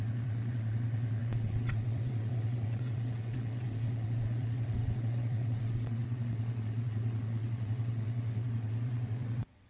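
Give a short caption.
A steady low mechanical hum, like a motor running, with scattered light clicks over it; it starts and cuts off abruptly.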